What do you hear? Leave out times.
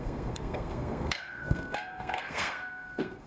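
Heavy steel frame clanging as it drops.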